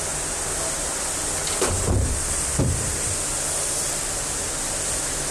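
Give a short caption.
Handheld shower head spraying a jet of water onto the floor of a shower cubicle, a steady hiss.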